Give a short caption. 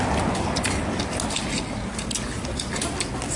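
People biting and chewing raw fruit: a scatter of short, irregular mouth clicks and small crunches over a low steady background.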